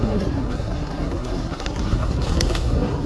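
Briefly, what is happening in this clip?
Mountain bike rolling fast down a rough dirt trail: steady wind rush on the microphone over the tyres' rumble on dirt and stones, with scattered clicks and rattles from the bike.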